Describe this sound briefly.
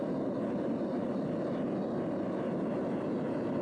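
Homemade propane burner firing into a ceramic-wool-lined furnace: a loud, steady rushing roar of the gas flame that holds even throughout.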